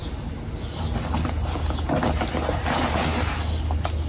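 Hands pressing and working potting mix around a stem in a ceramic pot: soft crunching and rustling, busiest in the middle with one sharper tap, over a steady low hum.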